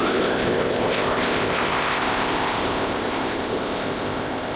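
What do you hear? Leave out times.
Toyota Hilux driving through a water-filled rut.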